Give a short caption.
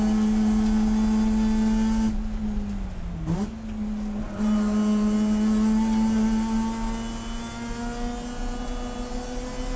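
Racing car's rotary engine heard from inside the cockpit under hard throttle, its pitch climbing steadily with road speed.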